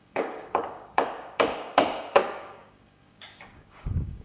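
A worn wooden replaceable plug being knocked loose from its pocket in a drill press table: six sharp knocks, about two or three a second, each ringing briefly. Softer rubbing and low thumps follow near the end as the freed piece is handled.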